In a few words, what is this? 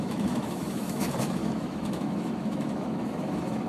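bus engine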